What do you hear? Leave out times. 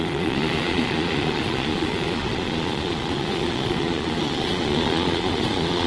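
Wind buffeting an outdoor microphone: a steady low rumbling noise that swells and eases slightly, with no animal calls.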